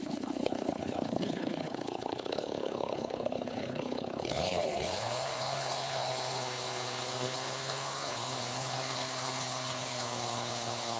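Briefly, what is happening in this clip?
Stihl two-stroke chainsaw running.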